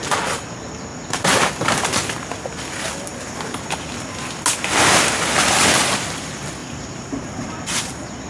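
Dry banana leaves and stalks rustling and crackling as a wind-felled banana plant is cut up and its leaves are handled. Several sharp knocks are scattered through, with a longer swell of rustling about four and a half seconds in and a quick cluster of knocks near the end.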